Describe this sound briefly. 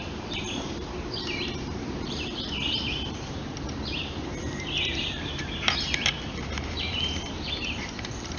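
Small birds chirping in woodland over a steady low background noise.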